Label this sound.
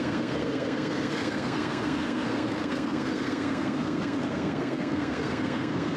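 freight train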